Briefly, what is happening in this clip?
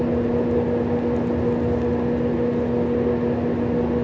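Bubblegum being chewed over a steady low hum.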